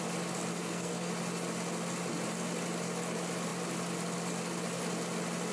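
Steady low hum with an even hiss underneath, unchanging throughout: room background noise with no distinct event.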